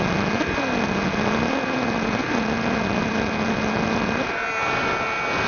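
Electric motor and propeller of a Firebird Delta Ray RC plane, heard through its onboard keychain camera's microphone with wind noise. The motor's pitch wavers up and down with the throttle, drops away about four and a half seconds in as the plane banks, and comes back near the end, over a steady thin high whine.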